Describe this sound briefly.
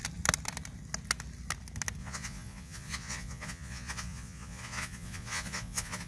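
Wood fire crackling and popping in a steel campfire ring: irregular sharp snaps over a steady low rumble.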